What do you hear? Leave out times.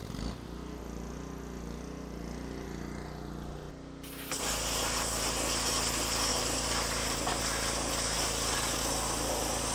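Pressure washer running with a steady hum.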